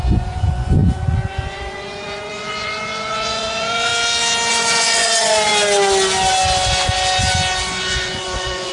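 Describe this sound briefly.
Electric motor and propeller of a Carbon-Z Scimitar RC flying wing whining in flight: a steady tone that grows louder and rises a little in pitch.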